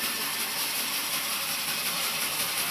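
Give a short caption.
Band saw cutting through a thick stack of corrugated cardboard air-cooler pads: a steady hissing, rasping noise.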